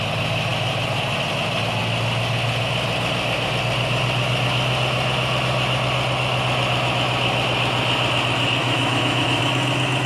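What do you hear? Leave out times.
Alsthom AHK diesel locomotive No. 4230 running with a steady engine hum while standing.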